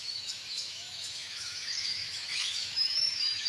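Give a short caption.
Tropical rainforest dawn chorus: many birds singing and calling at once in a dense layer of chirps, whistles and quick sweeping notes, with eastern whipbird and rufous whistler among the singers.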